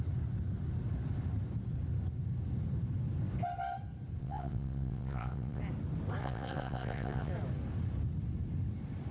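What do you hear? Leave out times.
A car driving along a winding mountain road: a steady low rumble of engine and road noise, with faint voices now and then.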